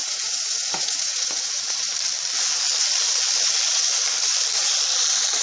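Fresh chopped fenugreek (methi) leaves sizzling in hot oil in a kadai, stirred in with fried onions and curry leaves: a steady high hiss that grows a little louder about two and a half seconds in.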